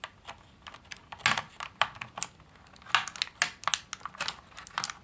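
Clear plastic blister tray crackling and clicking as a small action figure is worked free of it, a quick, irregular run of ticks and crinkles.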